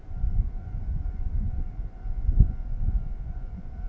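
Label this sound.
wind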